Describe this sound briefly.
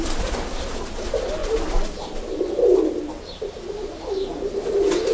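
Roller pigeons cooing over and over in their loft, the calls overlapping in phrases.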